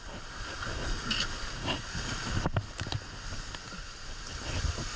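Water rushing and splashing along a water-slide channel under a raft tube. There is a sharp thump almost three seconds in.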